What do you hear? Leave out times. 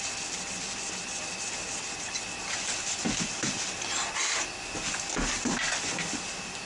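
Fingertip rubbing on a whiteboard to wipe off a marker letter.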